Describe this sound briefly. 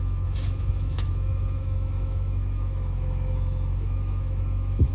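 Heavy diesel engine running steadily at a constant speed, with a few short sharp knocks scattered through.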